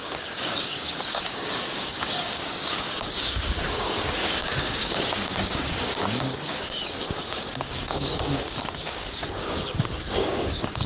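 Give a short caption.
Footsteps swishing and rustling through tall grass, with birds chirping here and there and faint voices now and then.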